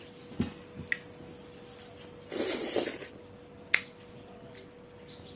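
Fingers scraping leftover curry from a small stainless-steel bowl, with light clicks of fingers and nails on the metal. A short noisy rustle comes near two and a half seconds in and a sharp click about a second later, over a faint steady hum.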